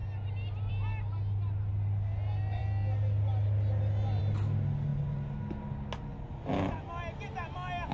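A single sharp hit of a bat on a fastpitch softball about five and a half seconds in, followed at once by loud shouts and cheers from spectators. Voices call out throughout over a steady low engine hum that steps up in pitch shortly before the hit.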